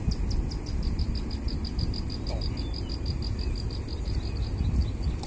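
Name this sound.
insect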